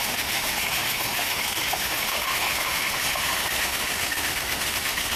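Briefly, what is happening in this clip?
Ford Model T four-cylinder engine running with a fast, even beat as the vehicle drives slowly.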